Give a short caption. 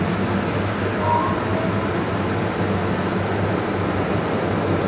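DART light rail train under way, heard from inside the car: a steady rumble of wheels on the track with a low hum.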